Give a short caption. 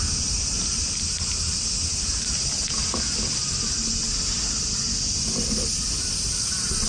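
Tabby cat meowing a few times.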